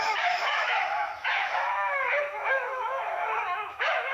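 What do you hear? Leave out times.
Several huskies howling together in overlapping calls that slide up and down in pitch.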